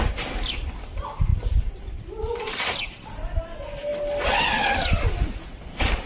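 Outdoor ambience with a few short bird chirps. A nylon sleeping bag rustles and bumps as it is handled, loudest in the middle.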